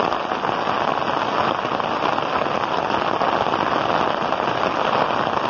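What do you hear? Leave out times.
Heavy rain falling steadily on clay tile roofs, an even hiss that does not let up.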